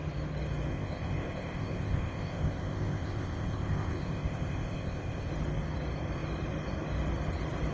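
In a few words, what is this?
crickets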